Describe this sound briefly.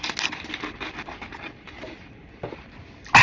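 Wet mouth sounds of a man licking and sucking a candy tube, a string of small irregular clicks and smacks.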